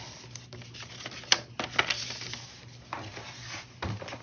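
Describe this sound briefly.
A sheet of white paper rustling, crinkling and being creased by hand as it is folded.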